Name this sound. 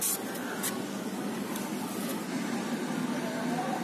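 taps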